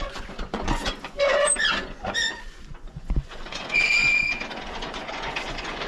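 A row of metal Buddhist prayer wheels spun by hand one after another, rattling and knocking on their spindles as each one turns. A brief high squeak comes about halfway through.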